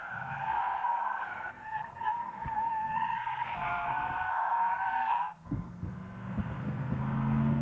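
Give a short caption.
Chevrolet Camaro SS drifting.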